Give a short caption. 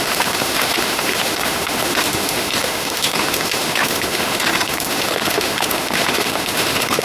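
Close crunching and clicking of snow, ice and climbing gear.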